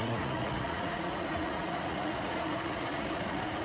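Workshop machinery running with a steady mechanical drone and a few faint constant tones.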